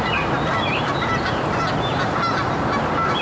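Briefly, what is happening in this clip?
Birds calling repeatedly, with many short high chirps, over a steady wash of splashing water from a small pond fountain.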